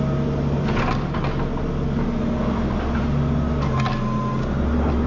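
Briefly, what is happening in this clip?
Skid steer's diesel engine running steadily, with a few short clanks.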